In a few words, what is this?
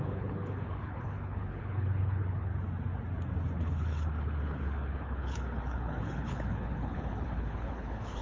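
traffic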